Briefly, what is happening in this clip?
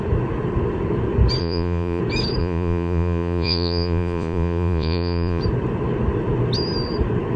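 Killdeer chicks peeping.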